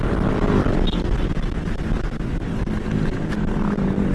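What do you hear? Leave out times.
Yamaha NMAX scooter's engine running under way over a steady low rumble. Its pitch rises several times as it accelerates.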